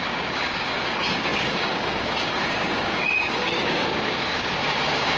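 Esslinger diesel railcar running on the track: a steady rumble and rail noise with a few faint clicks and a brief high squeak about three seconds in.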